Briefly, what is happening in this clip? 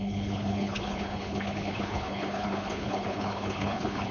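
AEG Lavamat 50435 washing machine's drum motor turning the drum during the main wash.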